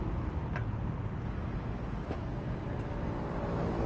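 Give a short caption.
Steady road traffic noise.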